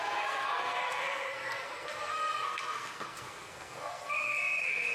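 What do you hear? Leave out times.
Ice hockey play echoing in a large, mostly empty rink: players' and onlookers' voices calling out, with scattered knocks of sticks and puck against the boards.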